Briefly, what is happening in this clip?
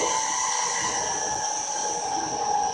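Seibu 30000 series electric train under way: the whine of its VVVF inverter and traction motors falling slowly in pitch as the train slows, over the rumble of the wheels on the track.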